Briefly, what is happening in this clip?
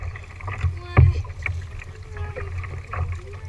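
Double-bladed kayak paddle strokes on a plastic tandem kayak.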